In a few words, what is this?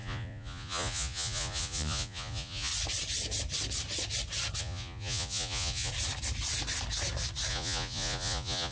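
mark making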